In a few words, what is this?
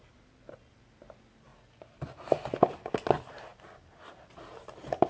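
cardboard box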